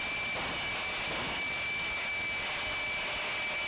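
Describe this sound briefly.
Jet truck's jet engine running loud and steady, a high whine over a dense rush.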